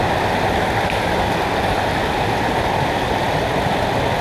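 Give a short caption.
Small forest stream running over rocks and little cascades.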